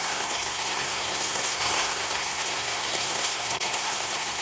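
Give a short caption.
Potato patties shallow-frying in hot oil on a flat pan.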